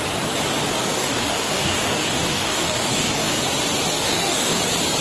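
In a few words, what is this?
waterfall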